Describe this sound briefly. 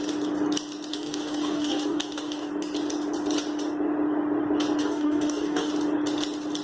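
Plastic abacus beads clicking in quick runs as fingers flick them.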